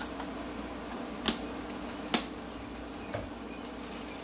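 Plastic tub of spread handled and set down on a countertop: two sharp clicks about a second apart, then a softer knock, over a steady low hum.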